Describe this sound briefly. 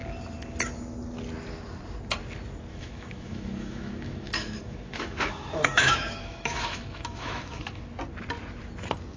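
Steel kitchenware clinking and scraping: a metal spatula working parathas on a griddle while steel bowls and plates are handled. Scattered clinks throughout.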